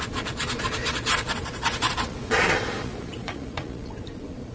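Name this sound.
paintbrush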